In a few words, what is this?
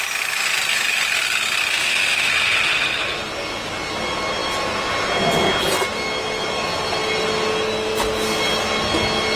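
angle grinder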